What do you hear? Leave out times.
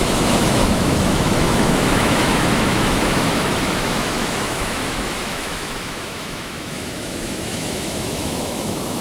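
Ocean surf breaking on a sandy beach on the Bay of Bengal coast: a steady rushing hiss that swells and ebbs in three slow surges as the waves come in and wash back.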